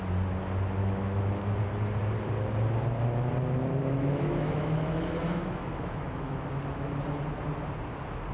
пл. Революции, Челябинск, Челябинская обл., Россия - The main square of Chelyabinsk. Lenin monument. Big traffic cars.
The main square of Chelyabinsk. Lenin monument. Big traffic cars.
Zoom F1 + XYH6